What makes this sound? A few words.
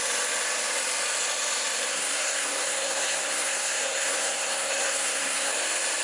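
hand plane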